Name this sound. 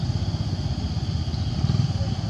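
motorcycle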